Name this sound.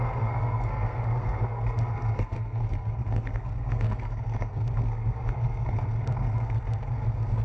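bicycle ride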